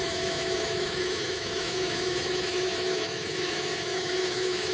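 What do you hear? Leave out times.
Wood lathe running steadily with a hand-held turning tool cutting the spinning spindle: a continuous hiss of shaving over a steady motor hum.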